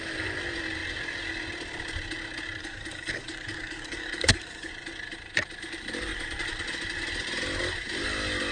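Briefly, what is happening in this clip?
Dirt bike engine running along a rough trail, revving up a few times.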